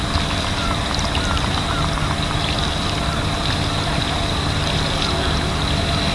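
Sea kayak on calm harbour water: faint small splashes and drips of water around the hull and paddle over a steady low rumble, with a faint steady high tone.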